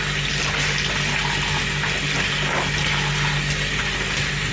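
Kitchen tap running in a steady stream over pickled mustard greens and into a metal mesh strainer in the sink, splashing lightly as the leaves are rinsed by hand.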